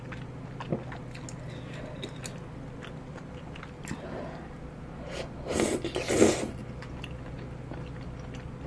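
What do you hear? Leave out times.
Close-miked slurping and chewing of long, saucy tteokbokki rice cakes and fish-cake strips.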